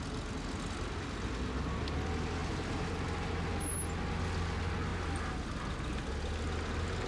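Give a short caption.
Heavy diesel engine of earth-moving machinery running steadily at work.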